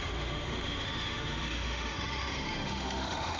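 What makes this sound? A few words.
diesel locomotive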